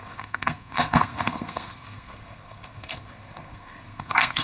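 Plastic Lego pieces clicking as they are pressed together and handled: a few sharp clicks, two about a second in, one about three seconds in, and two more near the end.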